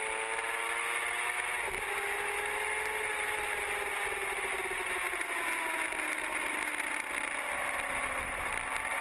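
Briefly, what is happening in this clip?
Motorcycle engine running at track speed, its pitch rising and falling again and again as the rider opens and closes the throttle through corners, with wind rushing over the bike-mounted camera.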